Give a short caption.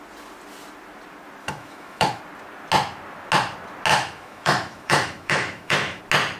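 Hammer striking a chisel being driven into a wooden plane block, chopping out the blade opening.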